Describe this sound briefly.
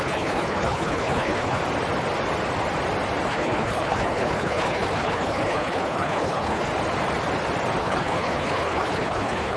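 Shallow stream rushing over rocks and a small cascade: a steady, even rush of water with no change.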